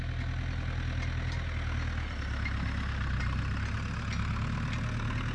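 Diesel tractor engine running steadily under load while it pulls a stubble cultivator across the field close by.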